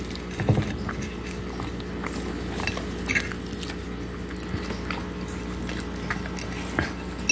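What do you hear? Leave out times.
A metal fork clinks and scrapes on a ceramic plate as pizza is cut into pieces, while a dog eats from the plate.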